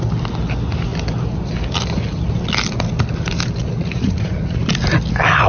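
Sulcata tortoise biting into a fresh cactus pad held in a hand: a few scattered crisp crunches, with the loudest bites coming near the end.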